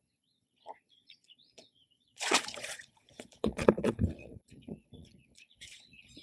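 Small birds chirping in short calls throughout. About two and a half seconds in there is a brief rustle, then a cluster of dull knocks from a person shifting about on a plastic kayak.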